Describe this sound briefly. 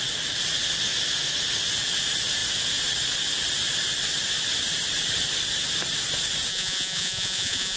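Steady chorus of insects, a continuous high buzzing drone that holds the same level throughout.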